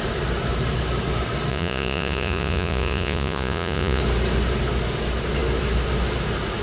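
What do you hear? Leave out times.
Heavy diesel engines running.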